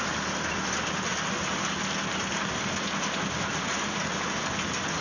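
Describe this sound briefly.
Tractor-driven groundnut thresher running steadily: a loud rushing rattle of peanut pods and vines passing through the machine, over a low hum from the engine.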